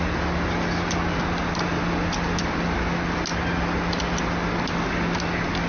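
Light, irregular clicks and ticks from fingers handling a small circuit board and pressing it into a plastic housing, the loudest about three and a half seconds in, over a steady low hum.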